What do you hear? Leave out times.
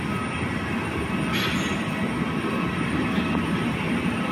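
Steady turbine whine of aircraft on an airport apron over a low rumble, growing gradually louder.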